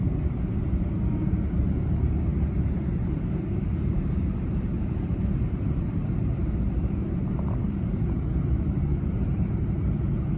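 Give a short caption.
Steady low drone of a vessel's engine, with several humming tones held under a rumble.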